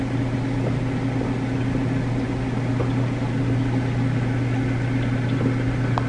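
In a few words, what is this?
aquarium pump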